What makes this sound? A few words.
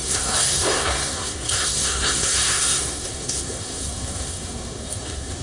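griddle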